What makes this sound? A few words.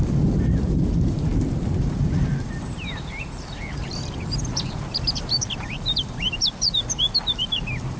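thunderstorm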